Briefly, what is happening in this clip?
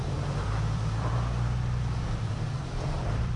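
Jeep engine running with a low, steady drone.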